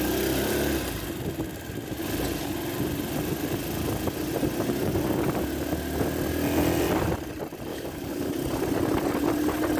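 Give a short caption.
250cc quad bike engine pulling hard under throttle while riding, the revs rising and falling.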